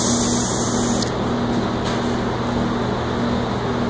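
Short hiss of compressed air bled from the air fork's low-pressure chamber as a tool presses its valve, cutting off about a second in. A steady low hum of shop machinery runs underneath.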